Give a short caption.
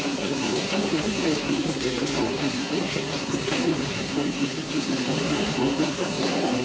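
Diesel-hauled passenger train approaching and passing close by.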